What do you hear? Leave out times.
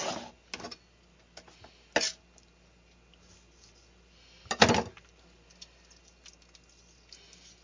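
Kitchen knife knocking against a plastic cutting board while squid is cut up: about five separate sharp knocks spread out.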